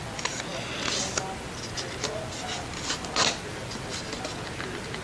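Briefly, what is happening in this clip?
Paper being folded and creased by hand.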